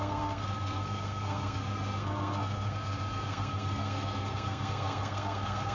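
Small metal lathe running steadily while a drill bit in the tailstock chuck drills into the end of a turning bolt: a constant motor hum with a steady high whine, and fainter tones from the cut that come and go about once a second.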